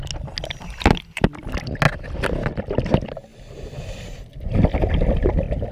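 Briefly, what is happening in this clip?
Water splashing and sloshing against a GoPro housing at the surface.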